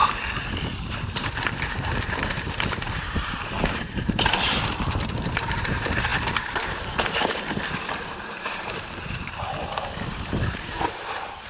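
Wind buffeting the action-camera microphone as a Kona Satori mountain bike descends dirt singletrack, its tyres rolling on the dirt and its chain and frame rattling over bumps. It gets quieter in the second half.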